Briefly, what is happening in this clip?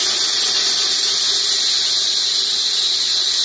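Vacuum bleeder hissing steadily as it pulls air and ATF-4 fluid out of a Jeep Wrangler JK's power steering reservoir through a bleeder cap, purging air from the system after a steering gear replacement.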